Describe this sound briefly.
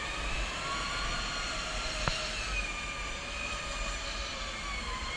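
Electric go-kart motor whining while racing, its pitch rising and falling with speed through the corners, over a steady low rumble of wind and tyres on the onboard microphone.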